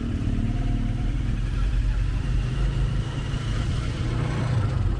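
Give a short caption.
Motorcycle engine of a tricycle (motorcycle with sidecar) running steadily under way at low speed, a constant low drone heard from the sidecar.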